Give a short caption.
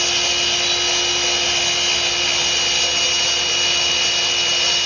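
Electric circular saw running steadily as its blade cuts into a bowling ball.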